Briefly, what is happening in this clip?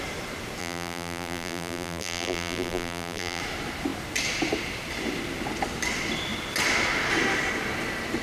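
Badminton play on a hardwood gym court.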